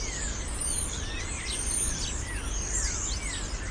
Thamesmead, UK - Birds of Southmere Park Way
Recorded with a stereo pair of DPA 4060s and a Marantz PMD661.